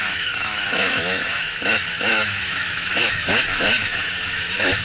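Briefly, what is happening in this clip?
Dirt bike engine running on a trail ride, the revs rising and falling with the throttle, with wind noise on a helmet-mounted microphone.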